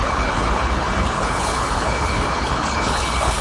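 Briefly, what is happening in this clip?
Steady background rumble of city traffic.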